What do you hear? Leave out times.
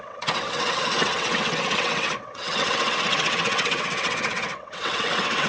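A turning gouge cutting into a spinning wood vase blank on a wood lathe.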